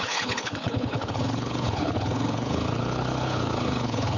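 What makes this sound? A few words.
motorcycle engine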